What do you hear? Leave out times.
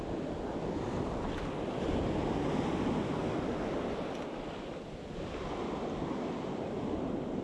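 Ocean surf breaking and washing up a sandy beach.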